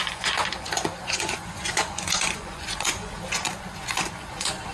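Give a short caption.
A dog eating dry kibble from a plastic bowl.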